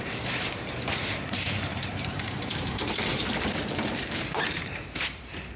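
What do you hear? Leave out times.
Handling noise from a phone carried while walking: scattered clicks and knocks.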